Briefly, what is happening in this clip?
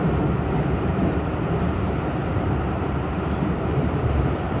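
New York City subway train running through a tunnel, heard from on board.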